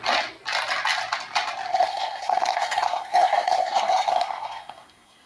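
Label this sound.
plastic toy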